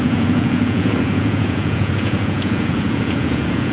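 A steady low mechanical rumble, like an engine or machine running.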